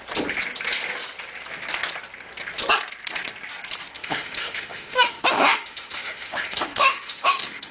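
Pet dog giving excited, irregular barks, yips and whines in short bursts, a few of them louder, worked up by a squirrel just outside the glass door.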